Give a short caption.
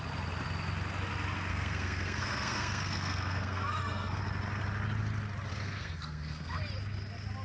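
Distant children's shouts and calls from several directions, short and scattered, over a steady low rumble.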